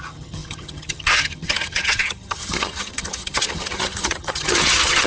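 Cardboard packaging and plastic toy race-track pieces clattering and rustling as they are handled and pulled out of a box, with irregular clicks and a longer rustle near the end.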